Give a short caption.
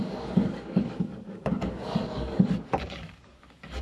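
Hand work fitting foil-faced Kilmat sound-deadening mat: scissors cutting the foil sheet, and the mat being rubbed and pressed onto the van's sheet-metal panels, with scrapes, rustles and scattered sharp knocks.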